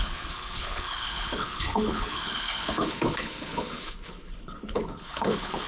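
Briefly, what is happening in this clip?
Irregular light knocks and clatters of wood as wooden beehive frames and boxes are handled and fitted together.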